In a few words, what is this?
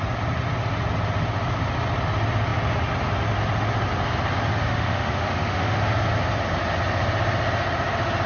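diesel railcar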